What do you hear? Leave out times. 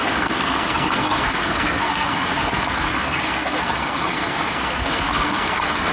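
Small mountain stream running over rocks, a steady rush of water.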